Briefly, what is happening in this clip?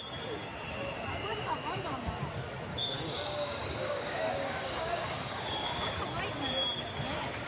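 Volleyball hall ambience: players and spectators calling and shouting over each other, with sneakers squeaking on the sport court and the knocks of volleyballs being hit and bouncing. Both continue throughout.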